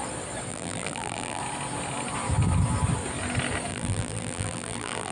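Rural outdoor ambience: a steady high-pitched drone of insects, with a brief low rumble about halfway through.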